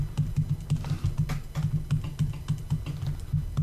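Stylus tapping and scratching on a tablet screen while handwriting, heard as a quick, irregular run of light clicks.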